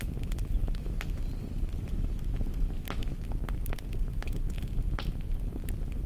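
Wood campfire crackling: irregular sharp pops, roughly one a second, the loudest about three seconds in, over a low steady rumble.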